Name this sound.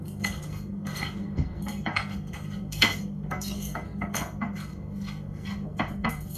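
fork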